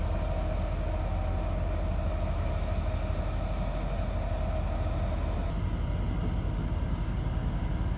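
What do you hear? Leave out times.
Heavy diesel engines of earthmoving machines running steadily, mainly a Komatsu D50A crawler bulldozer pushing soil.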